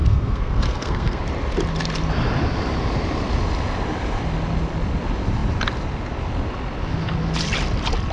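Wind buffeting the microphone on open water, a steady low rumble, with a few faint clicks.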